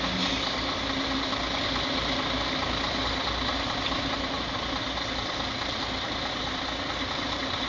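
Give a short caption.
Heavy MAN truck's diesel engine idling, a steady even rumble with no revving, with a few faint ticks.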